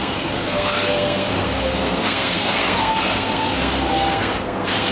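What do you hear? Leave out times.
A steady hiss.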